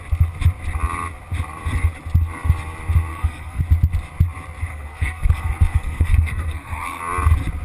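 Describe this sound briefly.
Small dirt bike engine revving up and down over and over as it is ridden along a bumpy dirt trail, heard from a camera mounted on the bike. Frequent short low thumps and rattles come from the bike jolting over the ruts.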